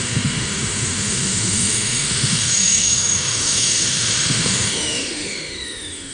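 JetCat P180 model gas turbine running at idle with a steady high whine and rushing exhaust. About five seconds in it shuts down, and the whine falls steadily in pitch as it spools down.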